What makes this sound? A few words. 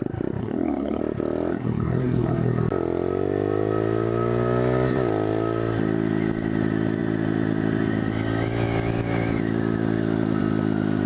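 pit bike engine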